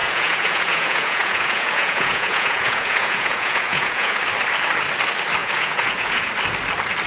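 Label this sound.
applause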